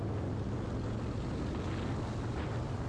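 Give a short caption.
Harley-Davidson Roadster's 1202 cc V-twin engine running steadily at road speed, with wind rushing over the microphone.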